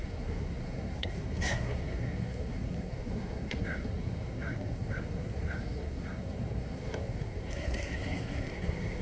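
Wind rumbling low on the microphone, with a few sharp knocks of gear handled in a plastic kayak. A bird gives a run of about seven short chirps in the middle. Near the end comes a thin high whir, fitting line paying off a baitcasting reel's spool on a cast.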